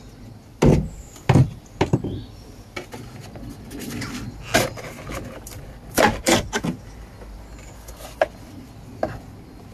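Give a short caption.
Scattered knocks, clunks and thuds of hands working old gauges and a plastic instrument housing out of a fibreglass boat dashboard.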